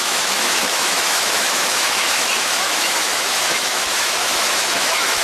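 Steady rushing noise that holds at the same level throughout, with faint voices beneath it.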